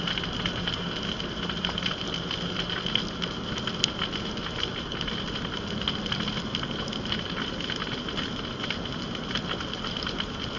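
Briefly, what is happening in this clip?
Underwater reef ambience: a dense, continuous crackle of tiny clicks of the kind snapping shrimp make on rocky reefs, with a steady faint high-pitched whine underneath.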